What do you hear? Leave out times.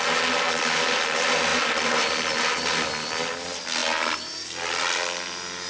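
Align T-Rex 600E Pro DFC electric radio-controlled helicopter flying 3D manoeuvres with its rotor head at about 2600 rpm. The whine of its motor and drivetrain and the whoosh of its rotor blades rise and fall in pitch as it loads and unloads the head.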